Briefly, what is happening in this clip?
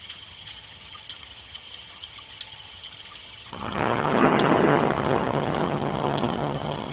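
Light rain pattering and dripping on wet pavement.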